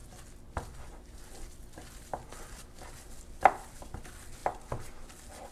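Gloved hands kneading ground beef with shredded cheese and minced garlic in a glass bowl: faint handling sounds with a few soft clicks, the sharpest about three and a half seconds in.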